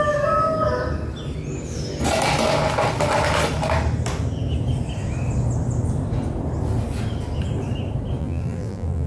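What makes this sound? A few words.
rooster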